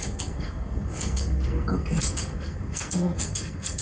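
Grooming scissors snipping a small dog's muzzle hair in quick, irregular soft snips.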